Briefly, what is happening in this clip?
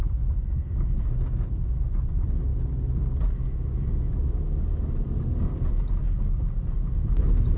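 Opel Meriva 1.4 (90 HP) four-cylinder petrol engine and road rumble while driving, a steady low drone.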